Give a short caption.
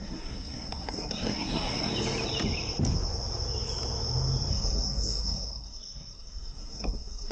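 A steady, high-pitched insect chorus, with water and hull noises from a kayak.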